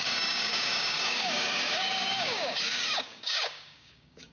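Makita 18V cordless drill running a high-speed steel bit into a broken steel bolt, opening the pilot hole up a millimetre for a larger easy out. Its whine drops in pitch partway through and it stops about two and a half seconds in, with a couple of short spin-ups and spin-downs, then light clicks as it is lifted away.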